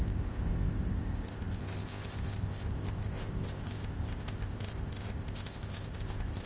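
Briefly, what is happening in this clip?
Window tint film crinkling and crackling as it is handled and unrolled, in two spells of sharp crackles over a steady low rumble.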